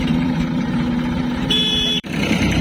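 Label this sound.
tractor engine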